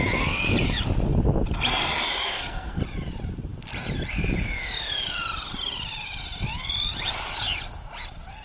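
Traxxas Slash 4x4 RC truck's electric motor and drivetrain whining, rising and falling in pitch again and again as the truck speeds up and slows on the asphalt.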